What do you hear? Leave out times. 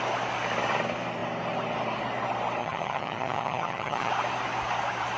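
A small cargo truck's engine idling steadily under a dense, even splashing hiss from a pond crowded with fish churning the surface.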